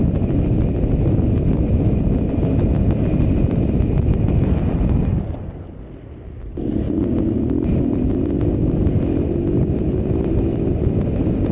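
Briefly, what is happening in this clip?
Motorcycle engine heard from a helmet-mounted camera while riding, under a heavy rush of wind on the microphone, its pitch climbing in stretches as it accelerates.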